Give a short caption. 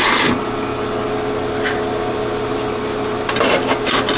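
A click.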